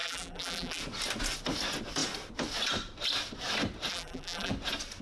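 Toyota Hilux door glass scraping and grinding in the door's rubber window seal as it is pushed and worked by hand, in repeated strokes about three a second. Leftover shards of the old broken glass still lodged in the seal are being crunched and forced out.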